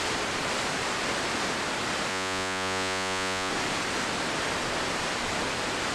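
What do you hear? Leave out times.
Steady, unbroken rush of the Crystal River pouring down its falls.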